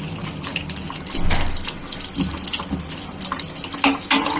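Desi ghee melting and sizzling softly in a hot metal kadhai, a steady hiss. Near the end a steel spoon clicks twice against the pan.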